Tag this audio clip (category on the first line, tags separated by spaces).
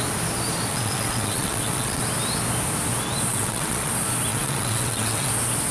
Sound effects > Animals
cricket outside traffic